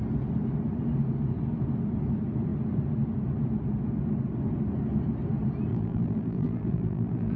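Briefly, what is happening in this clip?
Steady in-flight cabin drone of a KC-30A (Airbus A330 MRTT) tanker, heard inside the passenger cabin: engine and airflow noise with a steady low hum, unchanging throughout.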